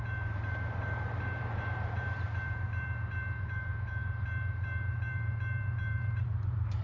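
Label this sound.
crossing bell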